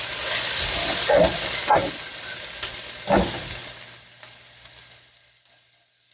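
Chopped garlic, chives and peppers sizzling gently in oil in a metal pot over low heat, while a metal spoon stirs them and knocks against the pot three times. The sizzle fades out about four seconds in.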